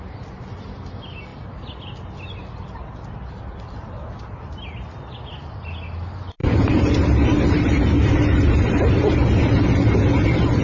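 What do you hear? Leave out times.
Lake water splashing and lapping at a rocky shore.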